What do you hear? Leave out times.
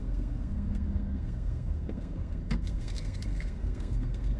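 Low, steady rumble of a car creeping along in slow traffic, heard from inside the cabin.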